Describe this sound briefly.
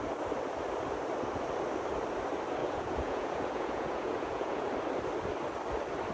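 Steady wash of ocean surf, with wind buffeting the microphone in an uneven low rumble.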